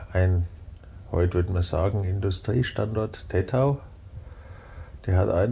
bei tettau - im tettautal
Produktion: Deutschlandradio Kultur/Norddeutscher Rundfunk 2009